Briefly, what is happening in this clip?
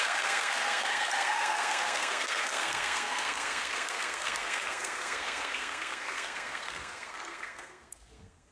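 Audience applauding.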